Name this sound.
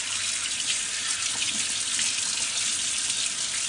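water tap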